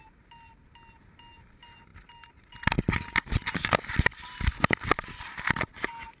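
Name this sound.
variometer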